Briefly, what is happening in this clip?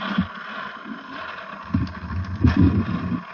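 Scale RC crawler trucks running slowly over dirt, leaves and sticks.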